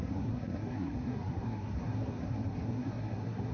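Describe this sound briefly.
Heavy truck's diesel engine running steadily at cruising speed: a constant low drone with road noise underneath.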